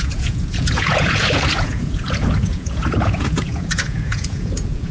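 A hooked redfish splashing and swirling at the surface on a tight line, loudest about a second in, with scattered clicks from the rod and reel over a low steady rumble.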